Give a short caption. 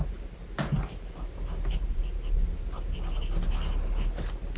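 Pencil writing on paper: faint scratching with scattered light taps of the strokes.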